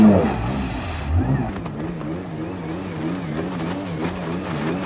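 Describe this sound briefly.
Stand-up jet ski engine running hard, its pitch rising and falling as the rider throttles on and off through turns.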